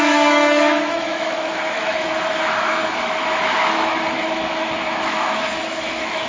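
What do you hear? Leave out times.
Railway overhead-equipment inspection car approaching on the line, its running noise growing louder.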